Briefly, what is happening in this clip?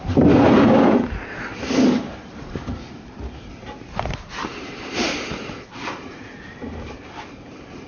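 Walnut-veneered plywood cabinet parts being handled on a wooden workbench while the shelf is glued in: wood sliding and rubbing, with a few sharp knocks.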